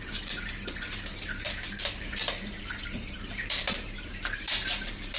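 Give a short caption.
Aquarium water dripping and trickling.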